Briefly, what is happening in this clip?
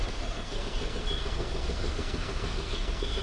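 An engine idling: a steady low rumble with a fast, even pulse.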